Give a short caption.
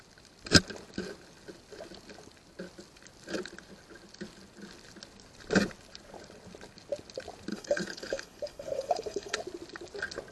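Underwater sound picked up by a diver's camera.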